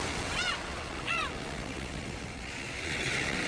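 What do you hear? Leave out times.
Small sea waves washing steadily onto a pebbly, rocky shore, the surf swelling and easing. Over it come about five short pitched calls, each rising and falling.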